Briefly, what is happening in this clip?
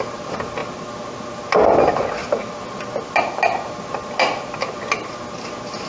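Open-end wrenches clinking on the lock nut and threaded tension rod of a Camso X4S track as the lock nut is tightened: scattered metal clicks.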